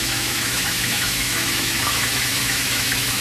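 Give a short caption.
Flour-coated turkey wings frying in hot oil in a skillet, a loud steady sizzle that starts suddenly as the glass lid comes off.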